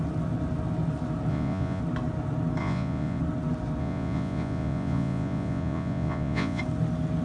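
A spatula taps and scrapes in a nonstick omelette pan as the omelette is turned over, with a few light knocks about three seconds in and near the end. Under it runs the steady hum of a commercial kitchen, gas burners lit, with perhaps a faint sizzle from the pan.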